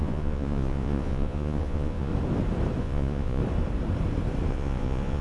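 Wind buffeting the camera microphone while riding a Yamaha Sniper 155 motorcycle: a loud, steady rushing, with the engine's steady drone faint beneath it.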